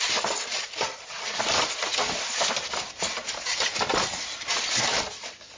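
Aluminium telescope tripod being pulled out of its foam packaging: a continuous run of scraping and rubbing against the foam, with irregular light clicks and knocks of the metal legs.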